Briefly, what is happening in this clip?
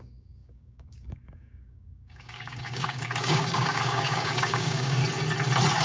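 Mixed saltwater pumped through a clear vinyl hose, pouring and splashing into a plastic container, with a low pump hum beneath.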